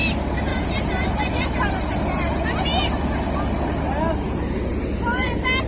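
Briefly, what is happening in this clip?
Wheat threshing machine running steadily as wheat is fed into it. High chirping calls sound over it now and then.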